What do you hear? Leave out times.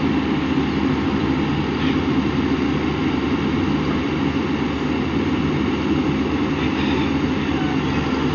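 Tracked excavator's diesel engine idling steadily.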